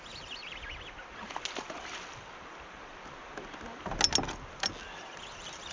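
Fishing reel whirring as line is wound in and pulled off against the drag by a hooked fish. A short cluster of sharp clicks comes about four seconds in.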